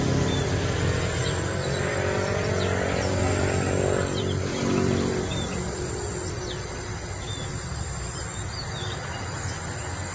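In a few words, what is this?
insects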